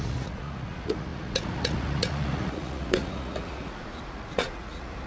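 Steel spoon knocking and clinking against a steel mug while chaat is stirred in it: scattered sharp knocks, several a few seconds apart, over a low, steady street rumble.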